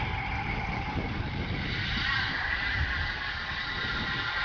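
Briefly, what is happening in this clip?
Wind rumbling on a bike-mounted camera's microphone while cycling, with road traffic mixed in.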